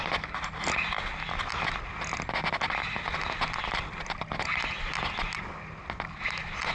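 Spinning reel being cranked against a hooked fish, taken for a kingfish: irregular clicking and short whirring runs from the reel, over a low steady rumble.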